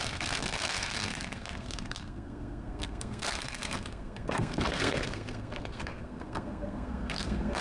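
Plastic food packaging crinkling and rustling in irregular bursts as ingredient packets and bags are handled, with quieter gaps between.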